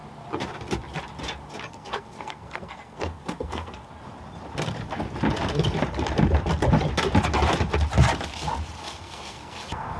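Dogs' claws clicking and paws thumping on a wooden deck as several dogs scramble about, with the pet-door flap clattering as one pushes through; the clatter is busiest in the second half. A steady hiss takes over near the end.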